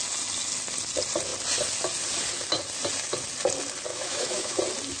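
Diced onion sizzling in melted butter in a pot while a wooden spoon stirs it, with a few sharper knocks of the spoon against the pot.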